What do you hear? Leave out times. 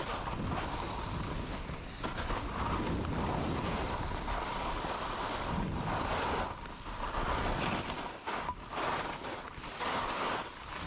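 Skis sliding over the snow on a downhill run, with wind rushing over the microphone.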